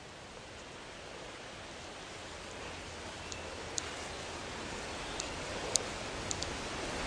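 Outdoor ambient noise: a steady hiss that slowly grows louder, with a few sharp light clicks in the second half.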